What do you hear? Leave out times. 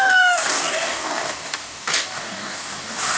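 Skateboard wheels rolling over rough concrete.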